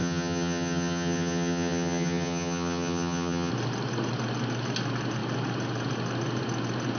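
Homemade solenoid engine running steadily, its solenoid pulling the crank round and spinning the flywheel, with a steady low hum. One sharp click about four and a half seconds in.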